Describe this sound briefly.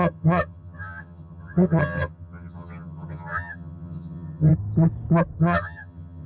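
Eastern Shoreman goose flute blown to call geese.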